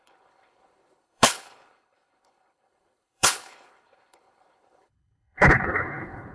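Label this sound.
pistol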